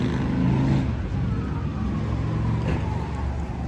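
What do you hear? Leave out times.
Street traffic: a motor vehicle passes close by.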